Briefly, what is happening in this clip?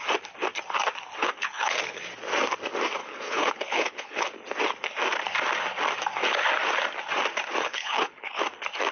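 Chewing a big mouthful of crushed ice frozen with mixed fruit pieces, picked up by a lavalier mic close to the mouth: dense, continuous crunching and crackling, full of sharp cracks.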